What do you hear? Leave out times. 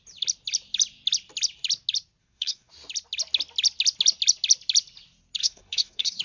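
Caged bar-winged prinia (ciblek) singing continuously.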